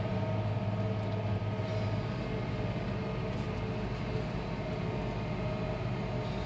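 Six-litre AGCO diesel engine of a Challenger loader tractor heard from inside the cab, running steadily under heavy load while pulling a soil finisher, lugged down to about 1800 rpm on a hill.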